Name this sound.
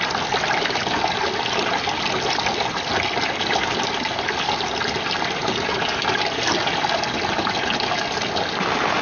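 water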